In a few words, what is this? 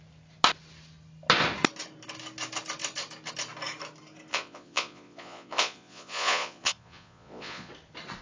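metal parts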